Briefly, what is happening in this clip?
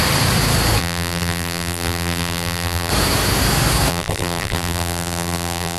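A motor vehicle's engine passing at a distance.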